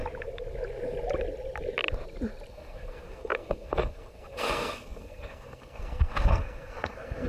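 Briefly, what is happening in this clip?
Muffled water movement heard through a camera held underwater, with irregular knocks and bumps of handling against the camera and a steady low hum.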